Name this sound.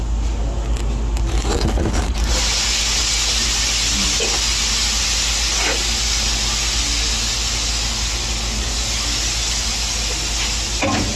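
compressed air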